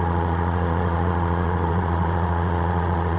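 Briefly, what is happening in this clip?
Tractor engine running at a steady, unchanging speed.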